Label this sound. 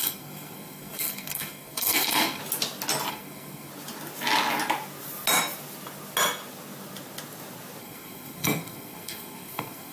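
tongs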